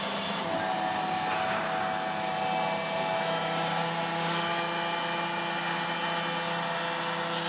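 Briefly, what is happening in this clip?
Small hydraulic forging press running: a steady hum from its motor and pump.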